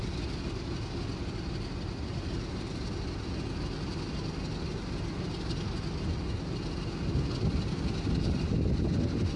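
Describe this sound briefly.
Class 50 diesel locomotives' English Electric V16 engines running with a deep rumble as the loco-hauled train crawls slowly through the station.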